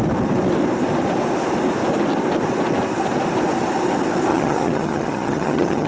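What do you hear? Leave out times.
Tram in motion, heard from inside the car: a steady rumble of wheels running on the rails.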